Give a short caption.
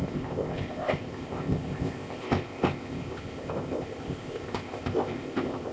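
Coaches of a steam-hauled passenger train running along the track: a steady rumble with irregular clicks of the wheels over the rail.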